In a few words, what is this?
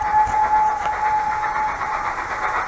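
steam whistle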